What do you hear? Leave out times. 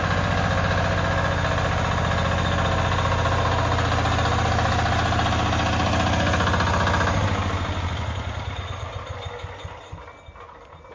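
Weima single-cylinder diesel engine of a Motor Sich MB-9DE walk-behind tractor running steadily as the tractor is driven.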